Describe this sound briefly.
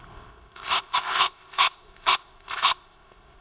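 Fisher F19 metal detector sounding six short beeps in quick succession, each bending slightly up and down in pitch, as the search coil is swept back and forth over a buried metal target that reads about 61 on its screen.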